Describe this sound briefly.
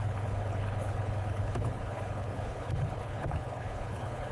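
A steady low electrical hum with hiss over it, and a few separate sharp clicks of computer keyboard keys being typed.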